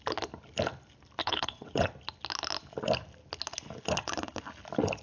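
A person drinking water from a glass mug in a long run of gulps, about two a second.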